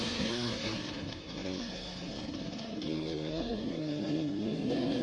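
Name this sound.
motorcycle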